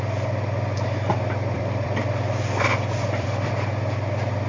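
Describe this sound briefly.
Steady low hum of room tone.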